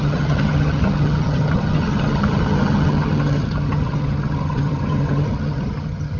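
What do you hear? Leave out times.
JCB backhoe loader's diesel engine working under load, its pitch rising and falling as the revs change.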